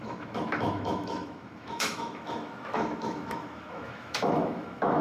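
Scattered knocks and scrapes from work on PVC drain pipe fittings, with a sharp knock about two seconds in and louder scraping near the end.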